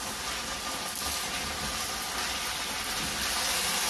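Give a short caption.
Thinly sliced potatoes sizzling in oil in an uncovered frying pan as they are turned with a spatula.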